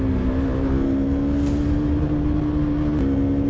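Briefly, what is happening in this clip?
KTM RC 200's single-cylinder engine pulling the motorcycle along at a fairly steady note.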